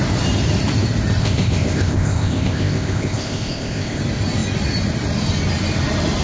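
Norfolk Southern freight train rolling past: a steady rumble of wheels on the rails, with a few faint clicks.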